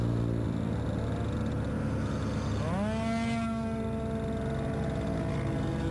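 Moped engines running in a pack, heard from onboard one of the mopeds. The engine note drops about half a second in, then climbs quickly a couple of seconds later and settles into a steady higher drone.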